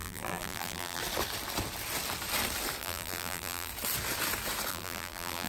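Crinkling and rustling of a clear plastic bag as it is pulled off a cardboard box, with many small crackles and a few sharper snaps. A single thump at the very start.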